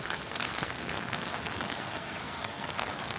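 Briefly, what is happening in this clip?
Heavy rain falling and pattering on the ground and surfaces around, a steady dense hiss full of individual drop hits.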